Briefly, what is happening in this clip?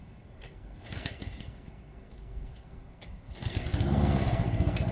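A few faint knocks.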